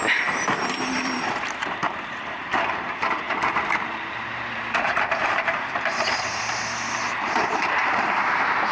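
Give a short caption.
Heil 5000 rear-loading garbage truck packing a load: the engine is held at raised revs with a steady hydraulic whine while junk is crushed in the hopper.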